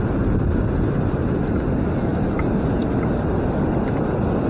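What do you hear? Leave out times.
Wind buffeting the microphone of a handlebar-mounted camera: a steady low rumbling rush with no break.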